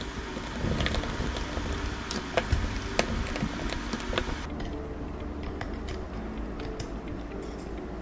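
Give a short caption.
Irregular small clicks and clinks of metal tools and parts: tweezers and a precision screwdriver working on the opened chassis of a Huawei Honor 10 smartphone, removing tiny screws and a small metal bracket.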